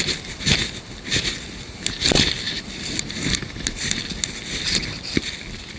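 Irregular clicks and knocks from handling a fly rod and line while landing a hooked bass. One loud knock comes a little under two and a half seconds in.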